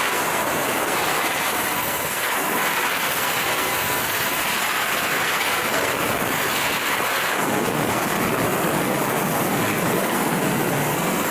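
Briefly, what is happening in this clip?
MH-60S Sea Hawk helicopter running in flight, its rotor and engine noise heard from inside the cabin with the door open, with wind rushing past the microphone.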